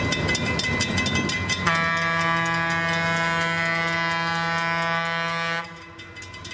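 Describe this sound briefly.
Vintage EMD diesel locomotives (F7 and GP9 units) hauling a passenger train, engines and wheels making a steady rumble while the horn sounds.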